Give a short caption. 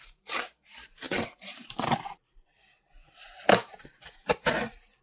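Packing tape on a cardboard shipping box being slit and torn open, in a series of short scraping rips.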